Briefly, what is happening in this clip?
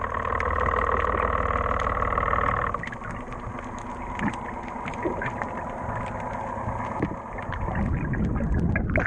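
Sound from a camera underwater: muffled rushing water with bubbling and scattered knocks.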